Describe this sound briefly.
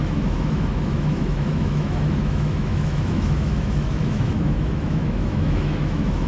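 A steady, loud, low machine drone with a constant hum that does not change.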